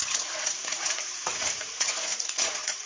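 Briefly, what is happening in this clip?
Clams in their shells sizzling as they stir-fry in a wok, with a steady hiss.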